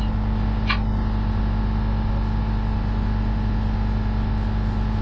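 Steady electrical mains hum in the recording, a low buzz with evenly spaced overtones. A single short click comes about a second in.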